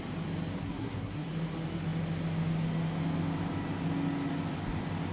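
Low, steady droning hum made of a few held deep tones, a dark ambient drone of the kind laid under a horror film's quiet scene; a slightly higher tone swells in about three and a half seconds in.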